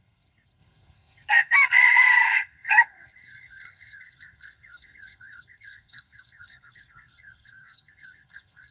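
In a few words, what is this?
rooster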